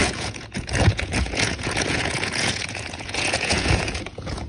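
A clear plastic bag crinkling and rustling in the hands as it is pulled off. The rustle fades out near the end.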